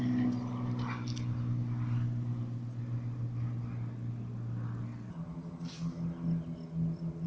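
Propeller aircraft engines droning in flight overhead. About halfway through, the drone changes abruptly to a higher-pitched, pulsing hum, with a single sharp click shortly after.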